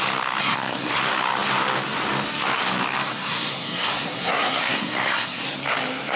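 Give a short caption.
Electric Thunder Tiger Raptor E700 RC helicopter flying 3D aerobatics overhead: a steady high motor and gear whine with the rotor blades whooshing in quick pulses.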